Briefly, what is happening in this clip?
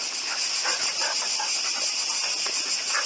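A steady, high, pulsing chorus of insects.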